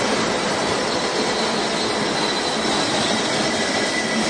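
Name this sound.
steam locomotive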